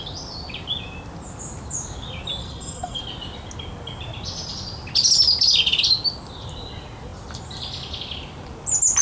Vironvay, France - Robin
A small robin is furious I am here, in its home, and it says me hardly.